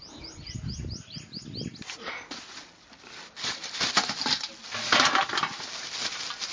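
Thin plastic bag of vegetables crinkling and rustling as it is handled, loudest about four to five seconds in. Before that, a bird calls a quick series of short rising chirps, about five a second.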